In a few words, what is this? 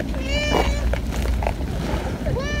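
cat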